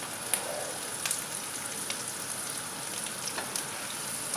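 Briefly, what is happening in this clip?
Sliced onions frying in oil in a non-stick pan: a steady sizzle with scattered pops and crackles, and a plastic spatula stirring them a few times.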